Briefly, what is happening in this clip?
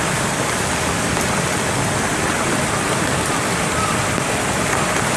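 Steady rain falling, with scattered louder drops tapping close by.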